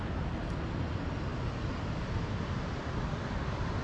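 Steady rushing of water discharging from a dam outlet, a constant noise heaviest in the low rumble, with wind buffeting the microphone.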